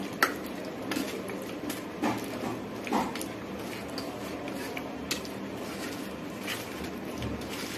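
Chicken pieces being mixed by hand in a wet yogurt-and-spice marinade on a stainless steel plate: soft squishing with scattered light clicks and taps of meat and fingers against the metal, one sharper click about half a second in.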